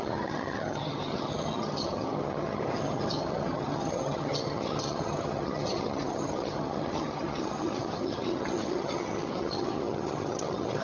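A steady, high-pitched insect call starts about half a second in and stops shortly before the end, over a soft background hiss with scattered faint ticks.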